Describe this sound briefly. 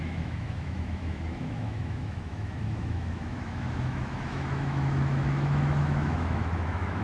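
Outdoor garden ambience: wind on the microphone over a steady low hum.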